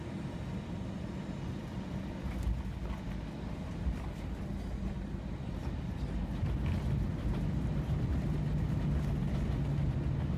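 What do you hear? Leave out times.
Airbus A320 cabin noise during the landing roll: a loud, steady low rumble of the jet engines and the wheels on the runway.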